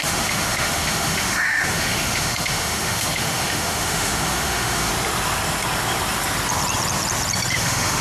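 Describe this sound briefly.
Birds calling.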